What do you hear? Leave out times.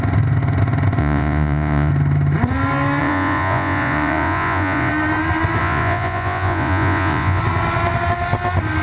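Drag-racing motorcycle engine heard from on board.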